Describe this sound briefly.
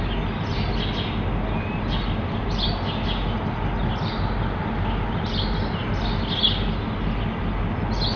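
EMD G22AR diesel-electric locomotives with two-stroke EMD 645 V12 engines running at low power while shunting slowly.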